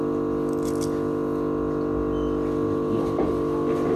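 A steady hum made of several held tones, unchanging throughout, with a couple of faint clicks near the end.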